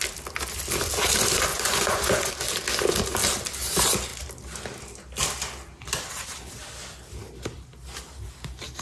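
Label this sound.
plastic mailer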